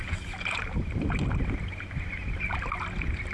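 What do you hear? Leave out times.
Water lapping and splashing against a plastic fishing kayak's hull as it is poled through shallow water, with wind buffeting the microphone and a few small knocks.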